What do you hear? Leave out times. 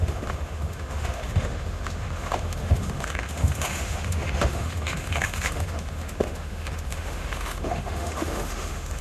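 Low rumble with scattered metal knocks and clanks.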